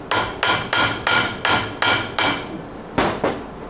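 Hammer blows on the seized piston and cylinder of a two-stroke golf cart engine, trying to drive the stuck piston free. There are eight quick strikes that ring briefly like metal, a short pause, then two more.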